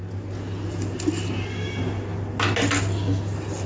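Stainless steel bowl of cooked mutton clinking and knocking as it is handled and moved on the stone counter, with a short cluster of metallic clinks about two-thirds of the way in. A low steady hum runs underneath.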